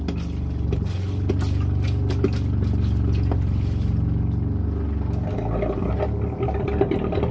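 Boat's electric shower sump pump running with a steady hum as it pumps out pink antifreeze, with the trickle and splash of antifreeze being poured into the shower drain. The hum changes about five and a half seconds in.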